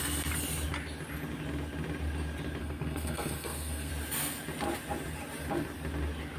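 Gas stove burner running with a faint low rumble, with a few light clicks and taps as tomatoes are set on the perforated metal roasting grate over the flame.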